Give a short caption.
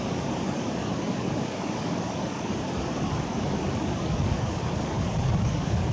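Fast-flowing stream rushing and splashing over boulders: a loud, steady rush of white water.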